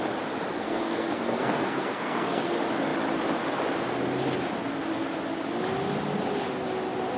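Outboard-powered center-console boat running through rough water, its steady engine drone over the rush of waves and spray. The engine pitch rises about five and a half seconds in. A short knock sounds right at the start.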